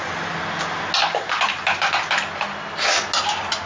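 Metal spoon stirring thick yogurt and spices in a plastic mixing bowl. It starts about a second in with a busy run of scrapes and clicks against the bowl's sides.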